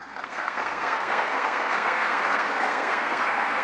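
Large audience applauding, building up over the first second into steady applause.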